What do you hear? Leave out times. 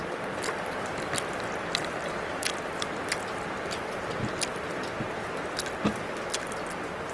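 Close-miked chewing of raw long bean.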